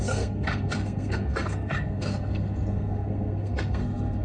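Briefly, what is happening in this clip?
A metal spoon scraping and clicking against a rice bowl as rice is scooped out, giving a run of irregular sharp clicks and scrapes.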